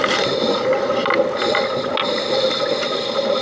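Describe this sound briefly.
Underwater sound picked up by a scuba diver's camera: a steady murmur of water and bubbles.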